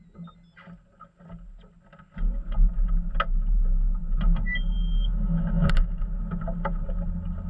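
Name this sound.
outboard motor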